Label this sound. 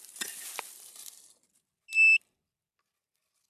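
metal detector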